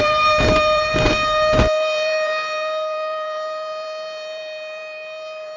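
A steady siren-like whistle tone, with heavy thuds about two a second that stop about one and a half seconds in. The tone then holds on and slowly fades.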